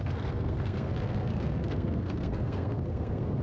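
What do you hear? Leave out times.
Steady wind buffeting on the camera microphone of a motorcycle ridden at highway speed, a dense low rumble.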